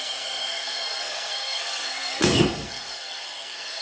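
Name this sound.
drywall screw gun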